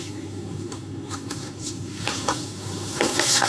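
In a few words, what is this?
stocking handling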